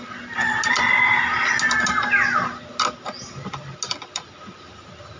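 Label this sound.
wrench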